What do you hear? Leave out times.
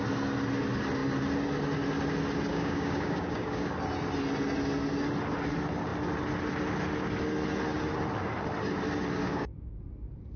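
Vintage snowmobile's two-stroke engine running under throttle.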